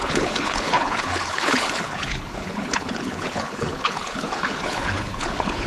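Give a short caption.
Sea washing against a rocky shore, mixed with wind on the microphone.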